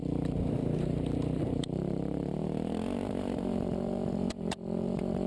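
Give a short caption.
Yamaha dirt bike engine revving up and down with the throttle, heard from a helmet-mounted camera.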